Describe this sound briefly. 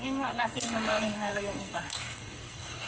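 Stir-frying in a wok: a utensil scraping and stirring diced hotdog and vegetables against the metal pan, over a steady frying sizzle.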